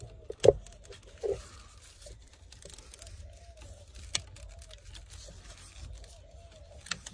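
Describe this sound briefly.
Gloved hands handling a car's plastic ECU wiring connector and loom: scattered sharp plastic clicks and knocks.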